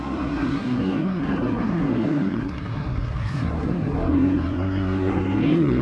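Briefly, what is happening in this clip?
Dirt bike engine ridden hard around a motocross track, revving high and dropping off over and over: the pitch climbs with the throttle and falls away each time it is shut off. For most of it the engine is heard close up from a camera on the bike.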